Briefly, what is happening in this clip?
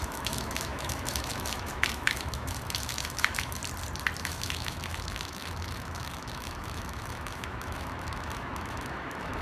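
Liquid poured from a bottle in a thin stream, splashing and spattering onto brick pavers, with many small drips and ticks.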